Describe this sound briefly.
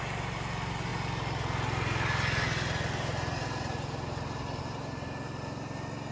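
1969 Ford 140 garden tractor running with its mower deck engaged, mulching leaves: a steady engine drone with a thin high whine over it, swelling louder each time the tractor passes close.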